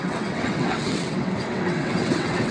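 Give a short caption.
Freight train of tank cars and covered hopper cars rolling past close by: a steady rumble of wheels with clickety-clack over the rail joints. The grade crossing's mechanical bells are ringing throughout.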